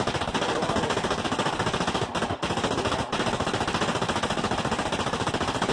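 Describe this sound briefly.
Homemade propane-fuelled pulse jet engine running: a continuous, very rapid rattle of combustion pulses, like machine-gun fire.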